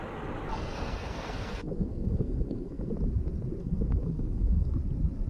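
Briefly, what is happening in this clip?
Mameyes River rapids rushing and splashing over rocks, heard just above the water.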